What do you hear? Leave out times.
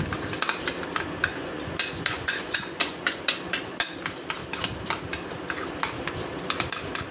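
Metal spoon clicking and scraping against a dish while stirring a thick mayonnaise-based shawarma sauce.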